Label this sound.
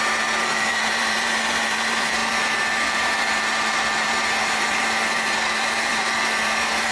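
heat gun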